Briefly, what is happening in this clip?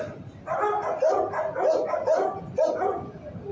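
Shelter dogs barking over and over, many barks overlapping with some yips, almost without pause.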